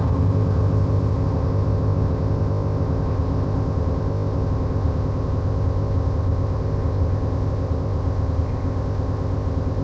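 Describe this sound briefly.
Cirrus SR20's four-cylinder Lycoming IO-390 engine and propeller droning steadily at reduced power on final approach, heard in the cabin.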